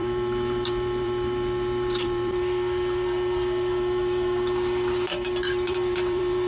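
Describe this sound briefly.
Spoons and forks clinking and scraping on plates and a metal serving platter as noodles are served and eaten.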